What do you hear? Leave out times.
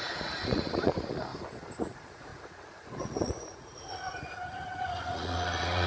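Molli narrow-gauge steam train running past: a steady rumble from the locomotive and carriages.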